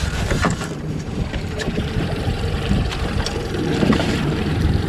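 Small outboard kicker motor running at trolling speed, a steady low drone mixed with water against the hull and wind on the microphone. A sharp knock sounds near the start and a softer one about four seconds in.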